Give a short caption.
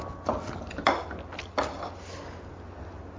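Mukbang eating sounds: chopsticks clicking and scraping against a large noodle pan and bowls, mixed with noodle slurping and chewing. Scattered sharp clicks and knocks, over a low steady hum.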